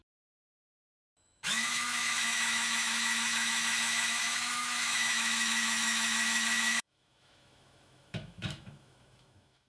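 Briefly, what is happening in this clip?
LEGO train drive gearing with a rack-and-pinion.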